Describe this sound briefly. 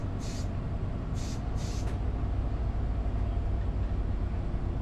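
A commuter coach's Cummins ISX12 inline-six diesel running steadily under way, with a low drone heard from the driver's seat.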